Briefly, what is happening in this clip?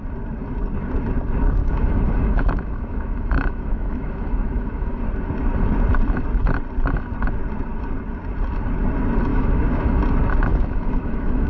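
Steady wind and road rumble from a bicycle riding at speed, picked up by a camera mounted on the handlebars, with scattered sharp clicks and knocks as the bike and mount jolt over the road surface.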